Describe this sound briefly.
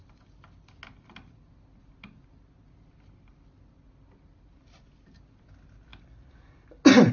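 Scattered light clicks and ticks of plastic ink dampers and tube fittings being handled and pressed onto a printhead, over a faint steady hum.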